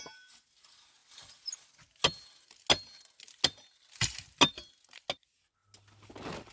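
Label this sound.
pickaxe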